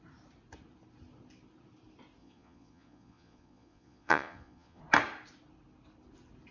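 Two sharp knocks on a hard surface a little under a second apart, among faint clicks of eating at a table.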